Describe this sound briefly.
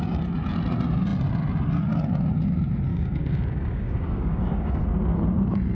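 A B-1B Lancer bomber's four afterburning turbofan engines running at high power during a takeoff run and low passes.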